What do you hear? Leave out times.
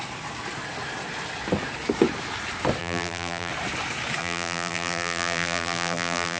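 Steady gush of running water.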